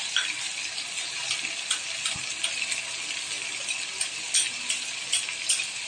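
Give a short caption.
Onion paste sizzling in hot mustard oil in a frying pan, a steady high hiss, while a metal spatula stirs it, with frequent light clicks and scrapes against the pan.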